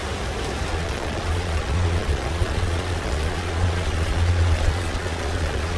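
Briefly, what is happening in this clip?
Heavy rain falling steadily, an even hiss.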